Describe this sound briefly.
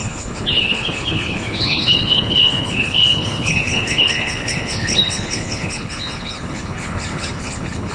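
Woodland birdsong.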